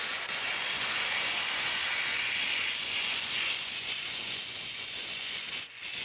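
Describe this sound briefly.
A single short click.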